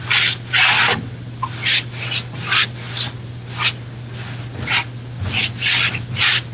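Paintbrush bristles swept quickly across a painted wooden wardrobe door, blending wet paint: about a dozen short, faint scratchy strokes.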